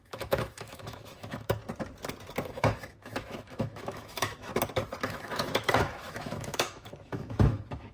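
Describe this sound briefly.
Paper earring cards and the plastic tray of an advent calendar being handled.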